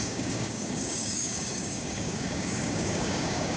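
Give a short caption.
Double-stack intermodal freight cars rolling past at close range: steady, loud noise of steel wheels on the rails.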